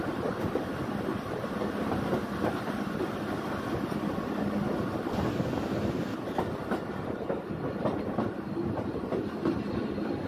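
Passenger train running, heard from an open coach window right beside the wheels: a steady rumble of steel wheels on the rails with irregular sharp clicks as the wheels pass over rail joints.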